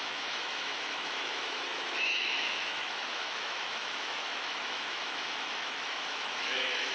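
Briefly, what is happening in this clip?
A steady rushing of air from an electric floor fan running continuously.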